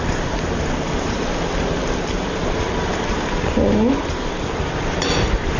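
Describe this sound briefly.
Tongkol (mackerel tuna) pieces in green-chilli sauce sizzling steadily in a nonstick frying pan.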